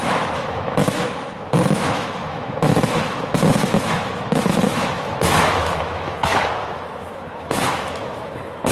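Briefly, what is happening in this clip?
Daytime fireworks.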